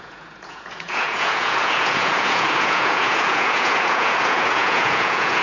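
Audience applauding, starting about half a second in after a brief hush and holding steady.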